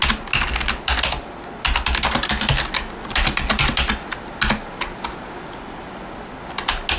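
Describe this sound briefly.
Computer keyboard typing: runs of quick keystrokes entering a shell command.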